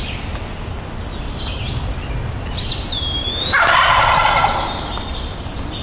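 A wild turkey gobbler gobbles once about three and a half seconds in, a loud rattling gobble lasting under a second, with small songbirds chirping and whistling around it.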